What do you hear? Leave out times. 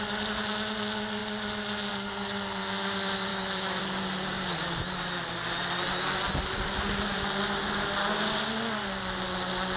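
Q450 quadcopter's motors and propellers whining steadily as heard from the camera on board.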